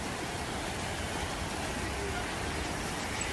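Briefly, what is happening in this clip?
Steady rushing of floodwater pouring across a road after heavy rain.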